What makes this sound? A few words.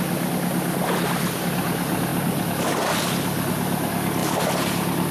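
waves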